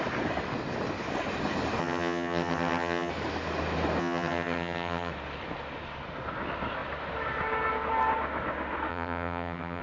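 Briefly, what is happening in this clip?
Twin ALCO WDM-3A diesel locomotives, each with a 16-cylinder ALCO 251 engine, running hard as they pass at high speed. The long rake of passenger coaches follows, clattering over the rail joints.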